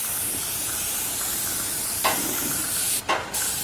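Air-fed spray gun hissing steadily as it sprays a scooter body panel. The hiss breaks off briefly a little after three seconds in, with a couple of short clicks around it.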